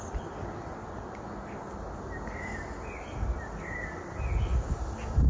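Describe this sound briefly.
Birds singing, including a descending trilled phrase, over a low steady rumble from a distant electric train moving away.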